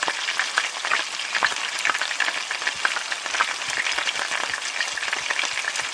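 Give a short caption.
Food frying in hot oil in a wok, sizzling with dense crackling and popping.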